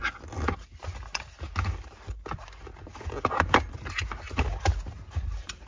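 Rustle and scrape of nylon harness webbing being threaded and pulled through a bucket seat, with scattered clicks and knocks from the harness's metal buckle hardware.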